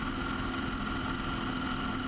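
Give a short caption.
Motorcycle cruising at a steady speed: the engine holds a constant drone under steady wind and road noise, with no change in revs.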